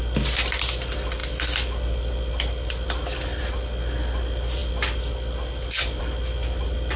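A few scattered light clicks and taps from small objects being handled, over a low steady hum.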